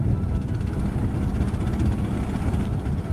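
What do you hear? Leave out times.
Engine of a traditional wooden fishing boat running steadily under way, a continuous low, rapidly pulsing engine sound.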